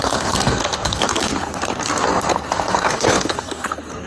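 Hand rummaging in a crinkly plastic potato-chip bag: a dense run of crinkles and crackles that dies away near the end.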